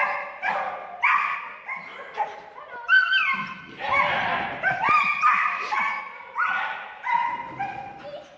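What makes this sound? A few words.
dog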